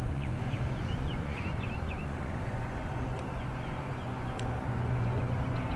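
A steady low engine hum, swelling a little about five seconds in, with faint short high peeps from mallard ducklings in the first half.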